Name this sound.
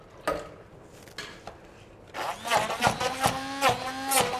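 immersion blender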